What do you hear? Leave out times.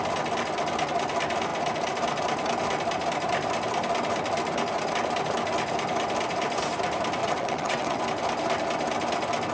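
Bernina sewing machine running steadily, free-motion quilting: a fast, even run of needle strokes through a quilt sandwich under a spring-loaded hopping foot.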